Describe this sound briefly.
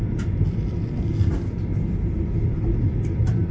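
Cabin noise of a Boeing 737-800 taxiing onto the runway: the CFM56 engines running at idle as a steady low rumble with a faint steady whine, and scattered light clicks and knocks through the airframe.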